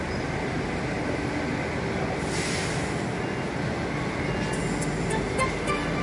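Delhi Metro train running, a steady loud rumble with a low electric hum. A brief hiss comes about two seconds in, and a few sharp clicks near the end.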